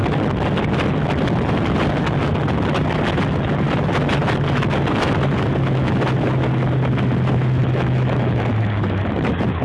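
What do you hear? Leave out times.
An engine running steadily at speed, half buried under heavy wind rushing over the microphone.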